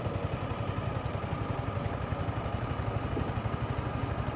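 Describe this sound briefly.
A small engine idling steadily, with a fast, even low throb.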